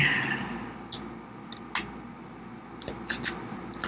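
Tarot cards being drawn off the deck and laid down on the table: single sharp card clicks about one and two seconds in, then a quick run of clicks near the end as several cards go down in a row.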